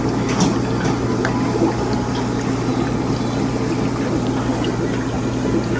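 Aquarium filter running: water trickling and bubbling over a steady low hum, with a few faint ticks here and there.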